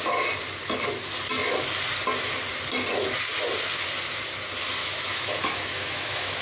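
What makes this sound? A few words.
frying food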